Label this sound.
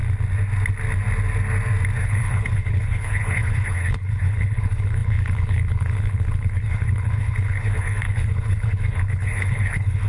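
engine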